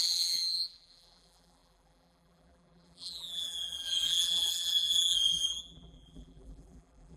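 Crazy Clock ground firework whistling. A shrill whistle cuts off about half a second in, and after a short pause a second whistle of about three seconds slides slightly down in pitch. A fainter irregular crackle of burning sparks follows.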